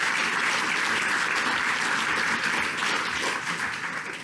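Audience applauding, a dense patter of many hands clapping that fades out near the end.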